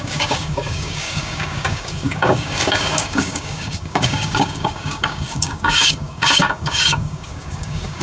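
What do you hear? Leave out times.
Irregular handling sounds: scrapes and rubbing with scattered knocks.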